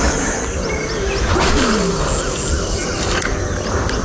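A spinning rod swishes through a cast about one and a half seconds in, with a sharp click a couple of seconds later. Underneath are the steady hiss of insects and small bird chirps.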